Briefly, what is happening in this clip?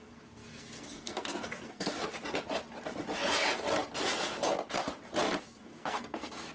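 Cardboard box being worked open by hand.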